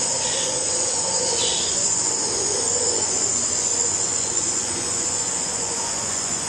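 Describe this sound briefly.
Crickets chirping in a steady high trill over the even rush of water falling from small artificial rock waterfalls.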